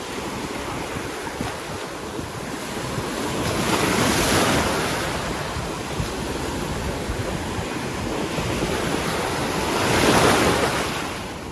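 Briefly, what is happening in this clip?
Small Gulf waves breaking and washing up the shore.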